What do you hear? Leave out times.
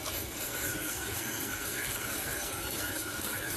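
Fishing reel being wound in against a hooked fish: a soft, steady whirring and rubbing with a faint wavering whine.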